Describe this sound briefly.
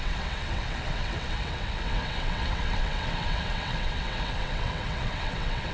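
A Kawasaki Ninja ZX-25R SE motorcycle under way, its 249 cc inline-four engine holding a steady drone under heavy wind noise on the microphone.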